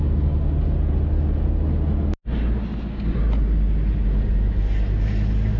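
Car running along a rough lane, heard from inside the cabin: a steady low drone of engine and road noise, broken off for an instant about two and a half seconds in.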